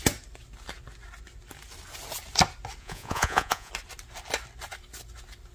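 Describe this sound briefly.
Pokémon trading cards handled in gloved hands: soft scattered rustles and clicks as the cards are slid and flipped.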